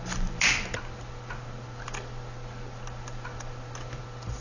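Computer mouse clicking: one sharp click about two thirds of a second in, then several fainter scattered clicks, over a faint steady low hum.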